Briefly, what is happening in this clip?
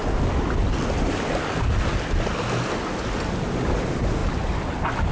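Sea and wind noise aboard a sailboat under way.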